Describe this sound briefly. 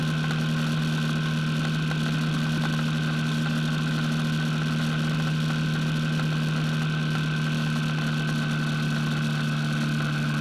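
Yamaha XT 225 Serow's single-cylinder four-stroke engine running steadily at cruising speed, with a constant rush of wind and road noise.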